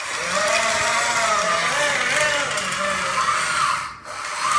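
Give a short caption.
LXYRC 1/14-scale metal hydraulic tracked skid steer loader running: the whine of its electric track motors and brushless-driven hydraulic pump, the pitch rising and falling as it is driven and worked.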